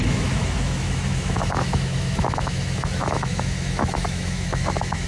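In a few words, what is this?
footsteps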